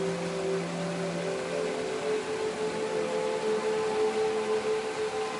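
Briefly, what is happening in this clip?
River water rushing over rocks and a flooded causeway.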